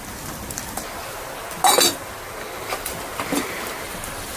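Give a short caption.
Enamel cooking pot knocking and clinking as it is handled and set down on a metal stove top.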